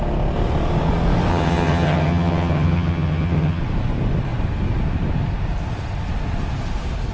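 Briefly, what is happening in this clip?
Yamaha Tricity 300 scooter's single-cylinder engine running under way, with heavy wind rush on the camera microphone.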